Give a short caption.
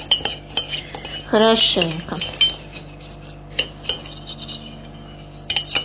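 Metal teaspoon clinking against the inside of a ceramic mug while stirring seeds in a thin gelatin mixture.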